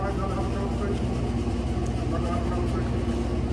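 Steady low background hum with faint, muffled voices in the middle.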